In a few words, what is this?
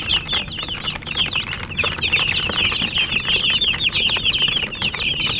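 chick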